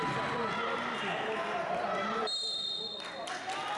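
A basketball bouncing on an indoor court amid the echoing chatter of players and spectators in a sports hall.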